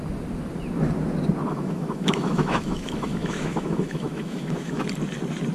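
Scattered small clicks and rustles close to the microphone over a faint steady outdoor background: handling noise from the hands working a pen fishing rod.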